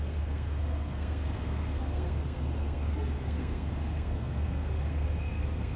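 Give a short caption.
Steady low rumble of engines and traffic, an unbroken drone with no distinct events.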